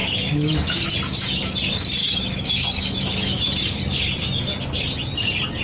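Many small caged finches chirping and twittering at once, a dense, unbroken chatter of high, quick calls.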